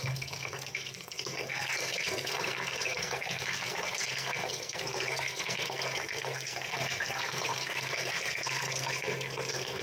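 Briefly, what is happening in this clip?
Water running and splashing, steady throughout, with a steady low hum underneath.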